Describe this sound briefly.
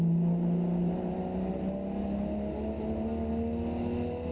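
Race car engine heard from inside the cabin while accelerating, its pitch climbing steadily through the gears.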